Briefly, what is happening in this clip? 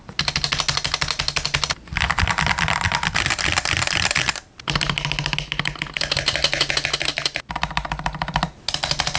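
Typing on a Gamakay K61 mechanical keyboard fitted with Gateron Yellow linear switches lubed with Krytox 205G0: fast runs of clacking keystrokes broken by brief pauses.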